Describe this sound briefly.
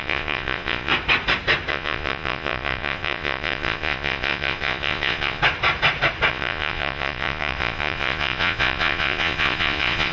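Steam locomotive 3801, a C38 class Pacific, working under steam with its exhaust beating in a steady rhythm, growing louder as it approaches.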